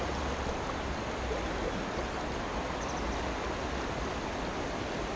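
Steady rush of river current flowing over a shallow stony riverbed.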